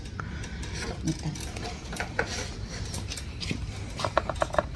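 Rustling and scattered light clicks of a bunch of grapes being handled and set into a plastic mesh basket, with a quick run of sharp clicks near the end.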